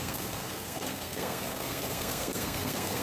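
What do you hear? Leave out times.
Steady rain falling in a storm, swelling and easing slightly, with scattered sharp ticks of drops striking something close by.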